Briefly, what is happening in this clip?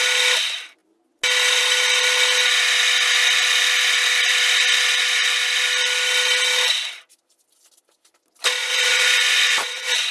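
Metal lathe turning a large metal disc held in the chuck, with the tool cutting to make a thick ring: a loud, steady, high-pitched machining noise with a constant whine.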